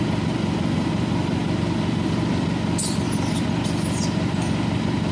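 An engine running steadily at idle, a low even hum, with two brief high-pitched sounds about two and a half and three and a half seconds in.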